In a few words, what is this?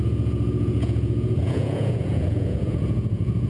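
motorcycle engine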